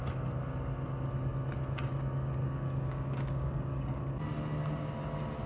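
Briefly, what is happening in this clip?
Outboard motors of passenger speedboats running at speed, a steady engine drone.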